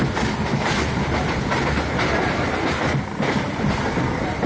train moving clacks creaks tracks Jakarta INDONESIA 940316
Portable cassette recording at rail station, Jakarta, Indonesia. March 1994.
clacks, field-recording, railway, train